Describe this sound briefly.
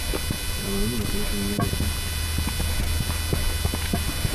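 Footsteps on a dirt yard: irregular short steps and knocks over a low steady hum.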